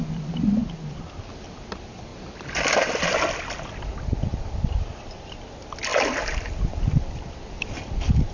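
A hooked bass splashing at the surface as it is reeled in toward the boat: one splash about two and a half seconds in and a shorter one a few seconds later.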